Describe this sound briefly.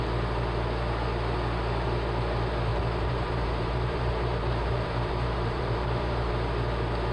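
Model railroad diesel locomotives running along the track, a steady whir and hum that stays even throughout.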